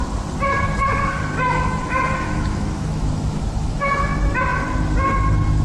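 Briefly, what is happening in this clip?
Deer hounds barking and baying in quick runs of calls, sometimes overlapping, with short gaps between runs: the pack giving voice as it trails a deer on the drive. A steady low rumble lies underneath.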